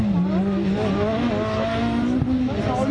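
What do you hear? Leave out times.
Rally car engine working hard through a chicane, its note dropping and rising again several times as the driver brakes, changes gear and accelerates past close by.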